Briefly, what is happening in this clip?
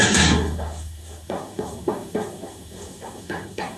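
Hollow plastic knocks and clicks from the housing of a pressure-washer spray gun being handled and pressed together.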